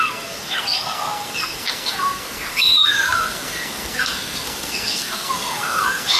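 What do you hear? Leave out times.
A flock of African grey parrots calling together: a continuous chatter of short whistles and squawks, many of them gliding up or down in pitch, with now and then a louder call.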